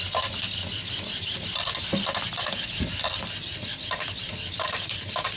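Irregular light clicks and rattles, a few sharper ones scattered through, with no steady motor sound underneath.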